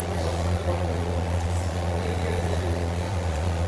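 A steady low hum fills the room without a break, with faint voices behind it.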